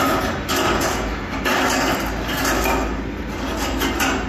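Fine mosquito mesh rustling and scraping against an aluminium expanded-metal grille as the sheet is spread out by hand, in five or six short swishes.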